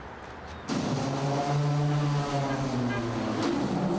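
The World Peace Bell, a giant swinging bronze bell, struck by its clapper about a second in and ringing with a deep, wavering hum of many tones that carries on, then struck again near the end.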